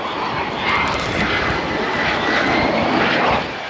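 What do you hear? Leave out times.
F-35 fighter's Pratt & Whitney F135 turbofan running during a slow, gear-down pass, a steady jet roar.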